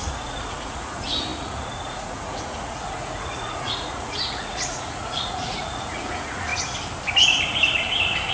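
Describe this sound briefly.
Outdoor ambience.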